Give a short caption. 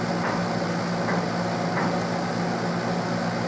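Steady hum of a running fan with a low drone throughout.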